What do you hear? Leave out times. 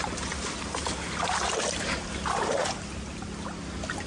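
Bare feet squelching on wet, slippery mud and brushing through leafy undergrowth in a few irregular steps.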